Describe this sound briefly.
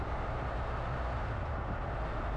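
Motorcycle riding along at a steady speed.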